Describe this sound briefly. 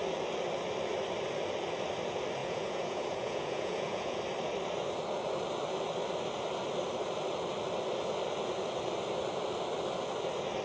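Handheld gas torch burning with a steady, loud hiss, its flame held against a polymer pistol magazine that is melting and catching fire.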